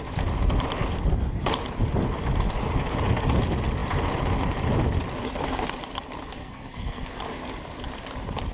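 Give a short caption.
Mountain bike riding along a dirt singletrack: tyres rolling over dirt, with scattered sharp clicks and rattles from the bike.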